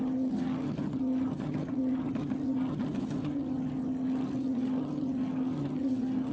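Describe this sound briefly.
Turbocharged LS V8 held at high revs through a long burnout, its pitch wavering up and down as the throttle is worked, over the hiss of spinning tires.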